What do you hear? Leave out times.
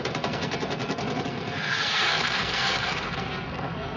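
Combat sounds.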